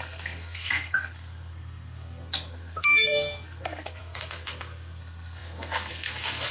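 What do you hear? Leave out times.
Paper rustling and soft handling clicks as a hardcover picture book is held up, turned and lowered.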